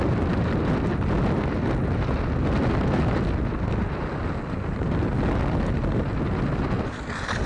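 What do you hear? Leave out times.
Wind buffeting the microphone of an action camera carried on a moving bike.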